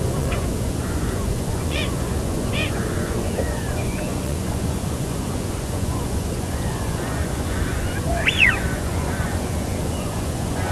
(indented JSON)
{
  "title": "Roskilde Fjord, Veddelev, Denmark - Wigeon calls on the fjord",
  "date": "2018-04-02 18:55:00",
  "description": "Wigeon (duck) calls and other birds on the fjord\nCris de canard siffleur ainsi que d’autres oiseaux sur le fjord",
  "latitude": "55.67",
  "longitude": "12.08",
  "altitude": "1",
  "timezone": "GMT+1"
}